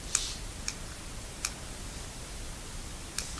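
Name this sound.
clicks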